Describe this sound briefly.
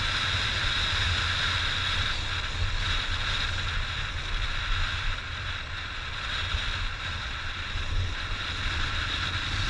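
Honda XR600 single-cylinder enduro motorcycle being ridden: a steady engine and wind rush with a low, buffeting rumble on the microphone.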